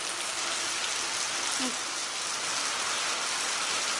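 Steady rain falling, an even hiss of rain that holds at the same level throughout.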